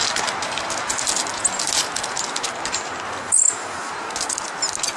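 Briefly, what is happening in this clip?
Scattered short sharp clicks and scratches from a Eurasian red squirrel's claws on pine bark as it runs on the trunk, over a steady outdoor hiss.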